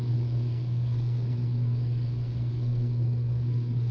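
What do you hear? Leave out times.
Wings Air ATR 72's turboprop engine and six-blade propeller coming up to takeoff power, heard from the cabin.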